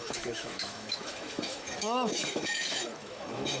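Talk around a meal table with the light clinks of glasses and cutlery; one voice calls out loudly about two seconds in, followed by a cluster of sharp clinks.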